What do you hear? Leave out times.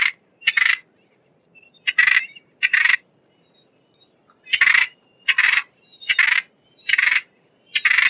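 Lesser noddy calling.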